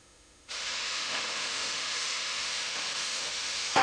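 Steam locomotive letting off steam: a loud steady hiss that starts abruptly under a second in. Near the end a loud metallic clang rings on and fades.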